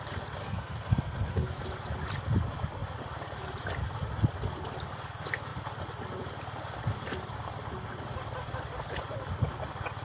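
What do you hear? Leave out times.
Water splashing and trickling as a wire-mesh grading basket full of tilapia fingerlings is swirled in a tank.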